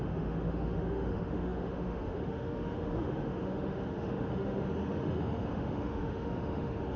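A car driving at a steady cruising speed, heard from inside the cabin: a constant low rumble of engine and tyre-on-road noise.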